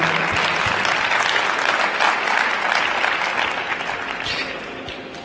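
Applause from a small audience in a large, mostly empty ice arena, thinning and fading away over a few seconds.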